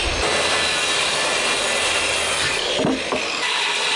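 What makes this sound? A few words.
power tools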